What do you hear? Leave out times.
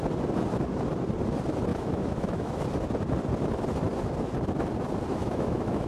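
Wind buffeting the microphone over the steady road and tyre noise of a car driving at highway speed.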